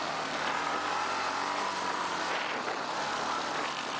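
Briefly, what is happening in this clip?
Quad bike engine running hard on a dirt track, its pitch rising and falling again and again as the throttle is opened and eased off, over a steady rushing noise.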